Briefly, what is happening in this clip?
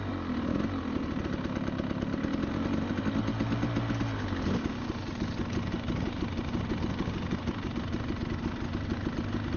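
KTM two-stroke dirt bike engine running at idle, just after it has started.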